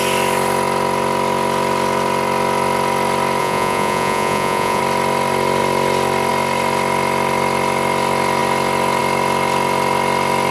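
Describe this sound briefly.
Small 24-litre portable air compressor running steadily, cut back in to refill its tank after plasma cutting drew the pressure down to its restart point.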